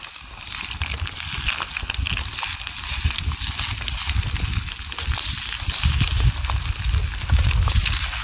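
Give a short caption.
Bacon and eggs sizzling in a small frying pan over a wood campfire, a steady hiss scattered with little crackles.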